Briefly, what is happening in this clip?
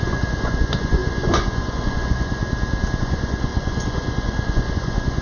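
A few light fingertip taps on a tablet's touchscreen.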